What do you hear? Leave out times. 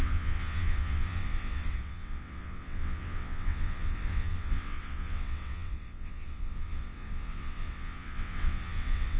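Wind rushing over an action camera's microphone during a fast downhill ride on snow, with the steady hiss of edges sliding over the snow.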